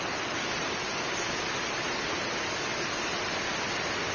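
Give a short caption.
Steady hiss of heavy rain from a storm.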